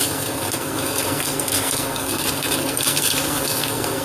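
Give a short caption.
Induction cooktop humming steadily under a wok of squid sambal frying, with light crackling and a few sharp pops and clicks.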